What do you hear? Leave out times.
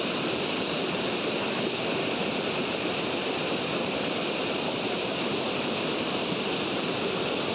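Loud, steady rush of a rocky mountain stream tumbling over boulders and small cascades.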